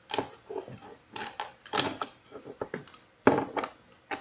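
Irregular plastic clicks, knocks and rattles from a stud finder's opened plastic housing and circuit boards being handled and pulled apart. The loudest knock comes about three and a half seconds in.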